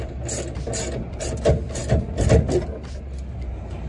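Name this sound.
ratchet wrench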